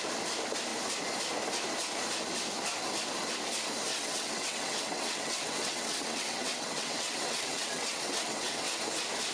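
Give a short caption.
West Country class steam locomotive 'Braunton' running at speed, a steady rush of exhaust and wheels on rail.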